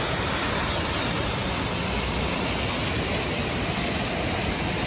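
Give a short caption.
Dambri Falls, a tall waterfall, pouring into its rocky plunge pool: a loud, steady rush of falling water with no rise or fall.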